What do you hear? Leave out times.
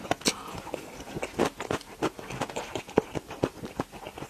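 Close-miked chewing and mouth sounds of a person eating a piece of braised meat, with many short wet clicks and smacks.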